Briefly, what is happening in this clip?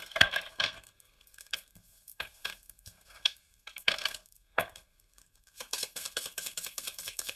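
A deck of Kipper oracle cards being shuffled by hand: stretches of rapid, dense card flicking, with a few sharp single clicks between as cards are handled and set on the table.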